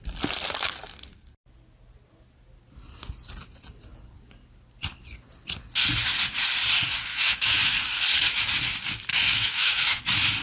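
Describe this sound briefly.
Foam-bead slime (floam) squeezed and stretched in the hands, a dense crackling.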